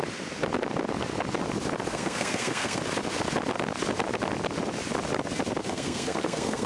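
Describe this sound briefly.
Large sea waves breaking and washing up a sandy beach in a continuous loud surge of surf, with wind rumbling on the microphone.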